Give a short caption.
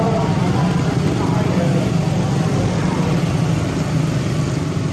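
A pack of quarter midget race cars with small single-cylinder Honda engines running laps of the oval, a steady engine drone from several cars at once.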